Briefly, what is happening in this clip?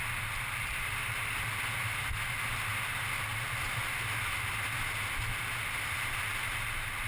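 Wind rushing over a GoPro HD camera's microphone on a mountain bike descending a paved road at speed, with tyre noise and a few sharp thumps from bumps.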